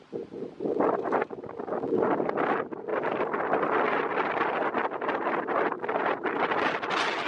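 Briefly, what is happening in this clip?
Wind buffeting the microphone in loud, uneven gusts.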